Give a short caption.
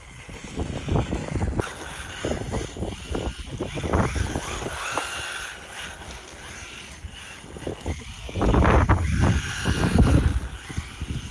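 Small electric motor of an SCY 16303 RC drift car whining as it accelerates and slides on asphalt, rising and falling in pitch with the throttle. An uneven low rumble of wind on the microphone runs underneath.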